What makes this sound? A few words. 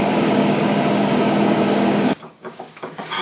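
frying pan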